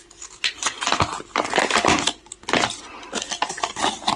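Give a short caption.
A folded paper instruction sheet being unfolded by hand.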